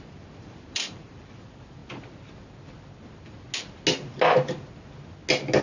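Small laptop screws clicking and clattering on a tabletop as they are set down: a couple of single clicks, then a quick run of clicks about three and a half seconds in, and a few more near the end.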